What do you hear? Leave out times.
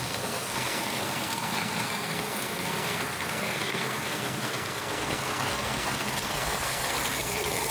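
Märklin model trains running on the layout's metal track: a steady mechanical rattle of wheels and small electric motors, with a low hum underneath.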